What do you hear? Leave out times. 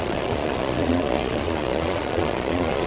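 Steady ambient hubbub of a large, busy airport terminal: distant voices blurred into a continuous wash of noise.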